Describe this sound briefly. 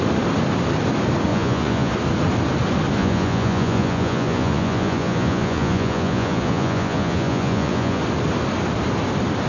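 Fast-flowing floodwater in a concrete-lined river channel below a weir, rushing and churning in a steady, unbroken wash of noise.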